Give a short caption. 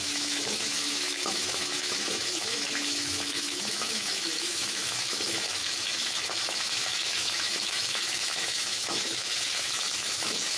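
Fish pieces sizzling steadily as they shallow-fry in hot oil in a kadai. A metal spatula turning them now and then clicks and scrapes against the pan.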